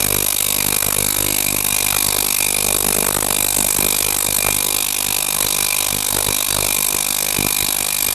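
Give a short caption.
Ultrasonic cleaning tank running with its transducers driving cavitation in the water, a steady high-pitched hiss and buzz over a low hum, with scattered faint crackles.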